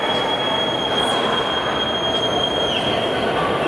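Arena crowd noise with one long, steady high-pitched whistle held over it that falls off about three seconds in. A second whistle starts near the end and slides downward.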